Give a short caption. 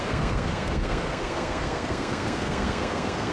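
Heavy ocean surf breaking on a pebble beach below, a steady rushing wash of waves. Wind buffets the microphone now and then with brief low rumbles.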